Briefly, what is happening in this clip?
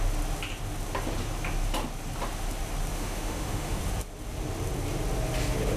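Broth boiling hard in a large metal wok, a steady bubbling hiss, with a metal ladle stirring and knocking against the pan a few times.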